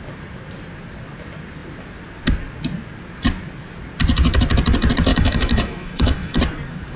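Computer keyboard keys clicking as text is deleted: a couple of single key presses, then a quick run of rapid clicks lasting about a second and a half, then two more presses.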